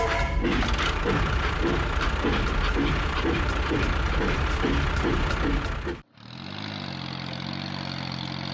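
A machine running loudly with a regular pulse about twice a second, cut off abruptly about five and a half seconds in. A steadier, quieter hum follows, its pitch dipping slightly.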